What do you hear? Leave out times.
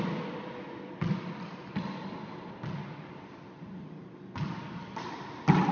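Handball rally: the small rubber ball is struck by gloved hands and bangs off the walls and floor of an enclosed court. There are about a dozen sharp hits at uneven intervals, each echoing.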